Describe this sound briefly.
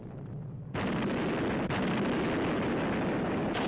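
Film-soundtrack artillery bombardment: cannon shots and shell explosions.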